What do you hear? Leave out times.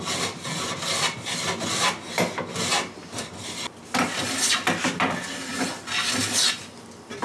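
Hand bench plane being pushed along a softwood board, a series of rasping cutting strokes with short pauses between them. It is set for a fine cut, taking thin shavings to smooth the surface.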